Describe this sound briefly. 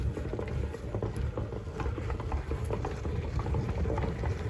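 Hand-cranked metal meat grinder churning frozen ice cream bars through its auger and perforated plate: a steady grinding noise full of small crackles and clicks.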